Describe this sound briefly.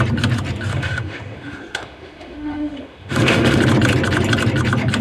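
A small motor-driven rotor spinning inside a wound stator, a fast rattling whir over a steady hum.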